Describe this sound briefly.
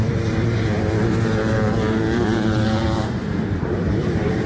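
Several off-road racing engines revving hard around a dirt motocross track, their pitch climbing and falling as they accelerate and shift.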